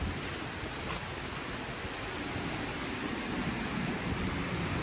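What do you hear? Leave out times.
Steady rushing roar of Bảo Đại waterfall.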